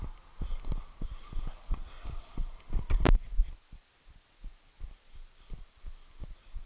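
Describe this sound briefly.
Rapid low thuds in an uneven rhythm, the footsteps and knocks of a body-worn camera as the player moves.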